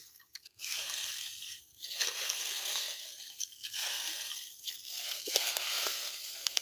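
A hoe scraping and raking dry leaf litter and soil in repeated strokes of about a second each, with a few sharp clicks near the end.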